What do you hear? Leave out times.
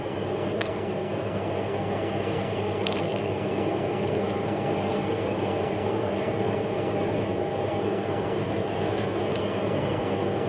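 Chef's knife cutting through mushroom and raw cauliflower held in the hand, separating florets: a scattering of short crisp cuts and snaps. Under it runs a steady mechanical hum, the loudest thing throughout.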